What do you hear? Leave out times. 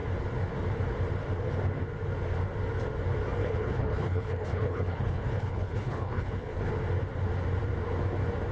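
Amtrak Illinois Zephyr passenger car running along the track, heard from inside the car: a steady low rumble with a steady hum above it.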